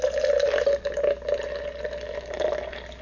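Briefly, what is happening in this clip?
Iced shaken espresso poured from a plastic blender bottle into a tall glass.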